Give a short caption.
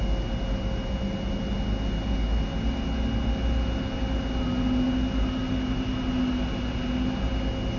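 Jet engines running steadily on an airport ramp.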